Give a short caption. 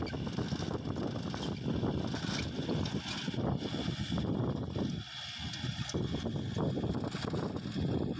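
Farm tractor engine running under load as it pulls a rotary tiller through dry ground, with gusty wind buffeting the microphone.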